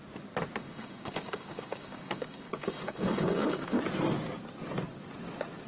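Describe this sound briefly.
Hands handling and turning a Grundig C420 portable cassette recorder: scattered sharp clicks and knocks from its casing.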